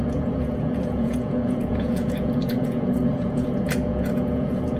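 A cat eating thick wet food from a hand-held can, with quick wet clicks and smacks of chewing and licking, over a steady low hum.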